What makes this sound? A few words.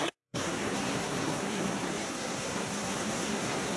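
river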